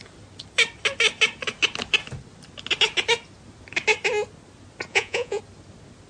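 A cat vocalising in several short bursts of quick, clipped calls, each burst a few rapid notes long.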